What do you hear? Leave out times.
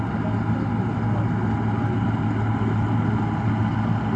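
Bizon combine harvester running steadily while harvesting wheat: a loud, even engine and threshing drone with a strong low hum.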